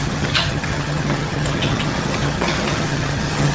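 Scattered small clicks and knocks at irregular times over a steady low room hum: people settling into chairs at a witness table.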